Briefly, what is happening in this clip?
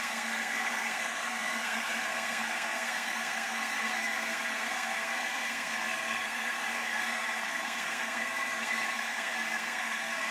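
LNER A4 steam locomotive No. 60007 Sir Nigel Gresley standing with steam hissing from its front end: a loud, even hiss that does not let up.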